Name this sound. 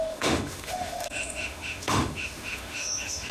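chopping knife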